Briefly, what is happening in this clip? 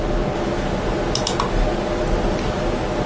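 A few scattered, separate clicks of keys and buttons at a computer.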